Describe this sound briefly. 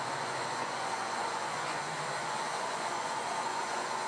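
KiHa 47-series diesel railcar (KiHa 147) pulling away from the platform, its diesel engine running hard under load.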